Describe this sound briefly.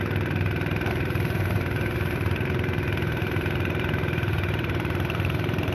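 Small fishing boat's engine running steadily under way, over a hiss of rushing water.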